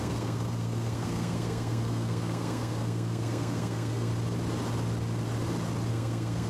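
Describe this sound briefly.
Cabin noise of a Cessna T303 Crusader in flight: its two turbocharged Continental six-cylinder engines and propellers running steadily as a loud, low drone.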